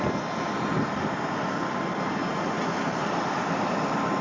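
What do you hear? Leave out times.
Steady running noise of aircraft and de-icing machinery beside a parked Airbus A320: an even rush with one constant whining tone over it.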